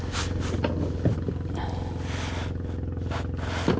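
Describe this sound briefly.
Small outrigger boat's engine running steadily, with several short rushes of noise and a few clicks over it.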